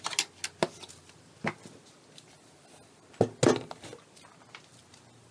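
Scattered light clicks and knocks of things being handled, with two louder knocks close together about three and a half seconds in.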